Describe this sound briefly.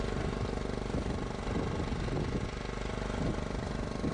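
Steady drone of a fishing boat's motor running at an even pitch, with short bits of crew talk.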